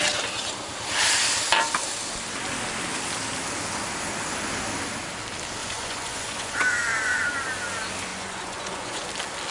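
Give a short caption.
Food sizzling as it fries in a hot pan while a metal utensil stirs it, with frequent clanks and a few short scrapes of metal on metal.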